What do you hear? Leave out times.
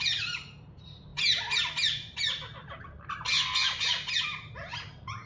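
Rose-ringed parakeets squawking.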